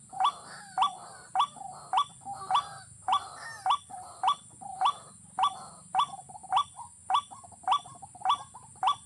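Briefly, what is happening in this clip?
White-breasted waterhen calling.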